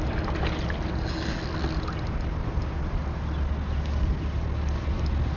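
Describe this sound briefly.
Wind rumbling on the microphone, a steady low buffeting with a few faint clicks over it.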